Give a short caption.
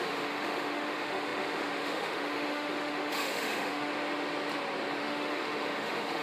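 Forestry harvester running at work.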